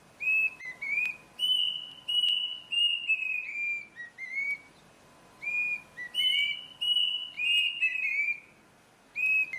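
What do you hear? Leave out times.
Kedasih (Cacomantis cuckoo) calling.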